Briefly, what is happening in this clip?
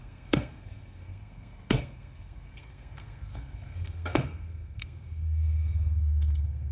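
A heavy cleaver chopping through a roasted chicken into a wooden stump block.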